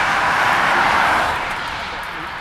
Солитьюд, Штутгарт, Германия - Walking around Akademie Schloss Solitude
The Akademie Schloss Solitude and neighborhood: forest, vehicles, castle visitors.
Roland R-26. Early Spring.